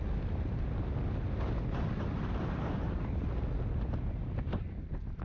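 Wind buffeting the microphone of a camera mounted outside a moving 2003 Subaru Forester, mixed with the low rumble of the car and its tyres on the snowy road. Several sharp knocks come in the last couple of seconds.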